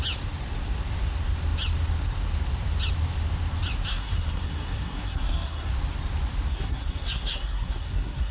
The lazy end of the afternoon, warmish and breezy. A single sparrow chirps, there a snatches of lesser whitethroat and blackcap, but most birds are quiet. A very heavy train passes.
Deutschland, 2 June 2022